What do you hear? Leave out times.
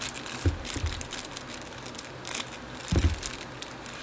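Clear plastic wrapping crinkling as a keyboard-kit part is unwrapped by hand, with four dull knocks of parts being put down on a desk mat; the knocks are the loudest sounds.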